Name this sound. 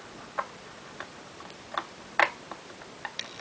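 screwdriver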